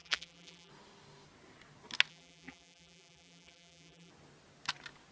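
Handling noise from a handheld camera: a few scattered sharp clicks and taps, the loudest about two seconds in, over a faint steady low hum.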